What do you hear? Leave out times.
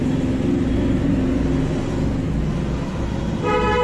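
Low traffic rumble.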